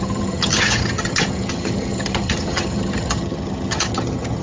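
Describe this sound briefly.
Scattered light clicks and taps as electrode clips are pressed onto and lifted off the wires of a beehive frame, over a steady low electrical hum from the transformer driving current through the wires to melt them into the wax foundation.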